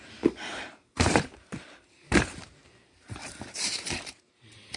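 Handling noise: a few sharp knocks and rustling as objects in a fabric storage bin are handled and the phone is moved, the loudest knocks about a second and a half and two seconds in.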